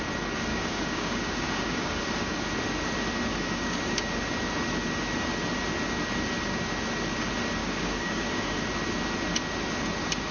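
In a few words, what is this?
machine drone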